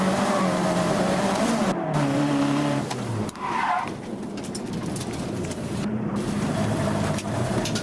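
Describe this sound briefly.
Mk1 Ford Escort rally car's engine heard from inside the cabin, revving hard and falling back again and again as the driver works through the gears.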